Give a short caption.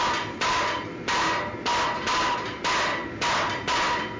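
Smiths forging hot steel on an anvil in turn with hand hammers.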